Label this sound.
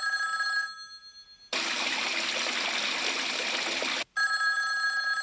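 telephone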